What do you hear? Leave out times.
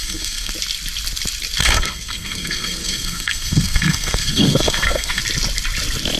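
Water sloshing and gurgling around the microphone, over a steady low rumble, with scattered sharp clicks and knocks.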